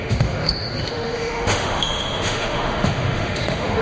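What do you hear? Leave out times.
Basketball game on a hardwood gym floor: a basketball bouncing in repeated sharp knocks.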